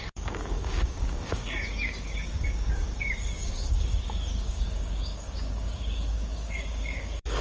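Forest ambience: a bird giving short chirping calls over a steady, high insect drone. Footsteps on the trail are heard near the start and again near the end.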